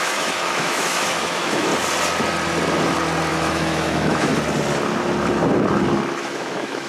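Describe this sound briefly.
Outboard motor on a small aluminum fishing boat running at speed.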